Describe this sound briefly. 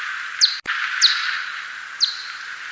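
Calls of a 대륙쇠큰수염박쥐, a whiskered Myotis bat, brought down into hearing range. Four short chirps sweep quickly downward in pitch at uneven intervals over a steady hiss.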